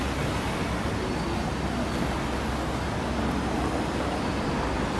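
Double-decker bus standing at a stop with its engine idling, a steady low rumble over street traffic noise.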